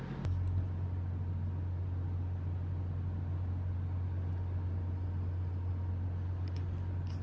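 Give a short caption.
A steady low rumble with no speech.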